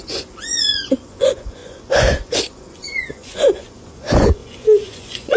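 Kitten mewing in a string of short, squeaky cries that slide up and down in pitch, with two louder rough sounds, one about one and a half seconds in and another about four seconds in.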